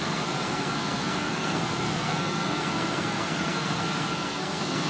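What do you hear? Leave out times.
Fire engines' engines and pumps running at the fireground in a steady drone, with faint held whining tones.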